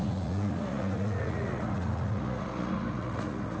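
John Deere riding lawn mower running steadily as it comes along the fence line, a loud, even engine drone that swells and eases slightly.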